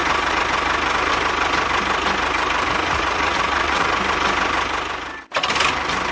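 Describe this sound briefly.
Engine running sound for a mini model tractor, steady and even.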